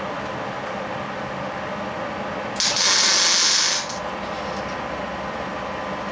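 MIG welding arc sizzling in one steady burst of just over a second, a short weld on a cast iron exhaust manifold, over a low steady shop hum.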